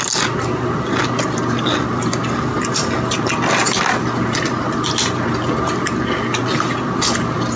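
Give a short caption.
Crunchy tortilla chips being bitten and chewed close to the microphone: scattered sharp crunches.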